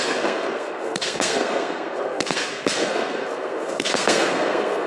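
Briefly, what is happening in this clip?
Klasek 'Válka Světů' 90-shot firework cake firing. A few sharp reports open it.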